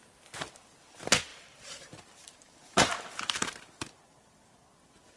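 Firewood being chopped with an axe: about four separate blows, the loudest a little past the middle, followed by a short crackle of wood splitting.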